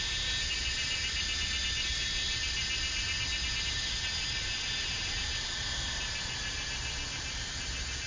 桃米紙教堂, TaoMi Li. - A small village in the evening
Cicadas cry, Traffic Sound, Very hot weather, A small village in the evening